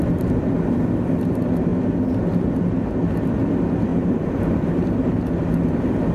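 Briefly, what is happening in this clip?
Steady rumble of a vehicle driving on a snowy highway, heard from inside.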